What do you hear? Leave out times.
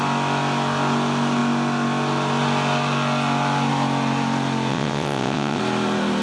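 Pickup truck engine held at high, steady revs under heavy load while pulling a weight-transfer sled.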